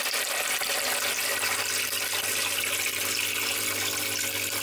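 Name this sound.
water pump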